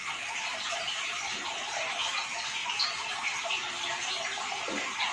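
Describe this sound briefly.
Steady rushing hiss, like running water, with no distinct events.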